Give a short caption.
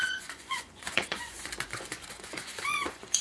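A rubber smiley-face squeaky toy squeaks again and again as a dog's front paw presses on it. The squeaks are short and fall in pitch. They come in two long runs.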